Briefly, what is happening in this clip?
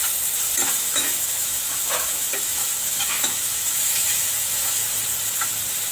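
Chopped onions sizzling in hot oil in a nonstick kadhai as they are sautéed, with a metal spatula stirring them in irregular scrapes and taps against the pan.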